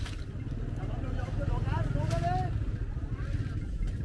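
A low engine runs steadily under the talk of people around the seafood baskets, strongest about one to three seconds in.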